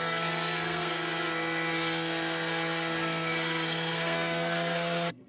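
Delta benchtop thickness planer running, a steady motor whine over an even hiss, used with a sled to put a straight edge on a board. It cuts off suddenly near the end.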